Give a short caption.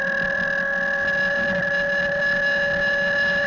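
Talaria XXX electric dirt bike's motor whining under throttle, its pitch rising slowly as the bike gathers speed.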